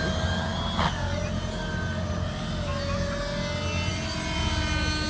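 Radio-controlled helicopter in aerobatic flight: the whine of its motor and rotors wavers up and down in pitch as it manoeuvres, with one brief sharp burst about a second in.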